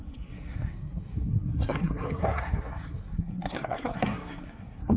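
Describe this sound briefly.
Kayak sailing along: water splashing and washing against the hull in irregular bursts, over a steady low wind rumble on the microphone, with a few sharp knocks.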